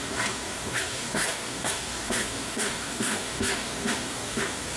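Felt-tip marker scratching on paper as a curve is drawn: faint short strokes, about two a second.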